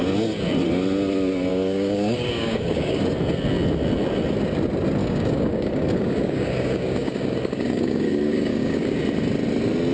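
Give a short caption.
2001 KTM 380 MXC's single-cylinder two-stroke engine run hard along a dirt track, its pitch sweeping up and down several times as the rider works the throttle and gears.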